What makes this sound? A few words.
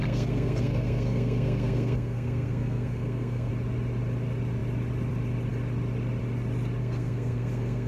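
alcohol wipe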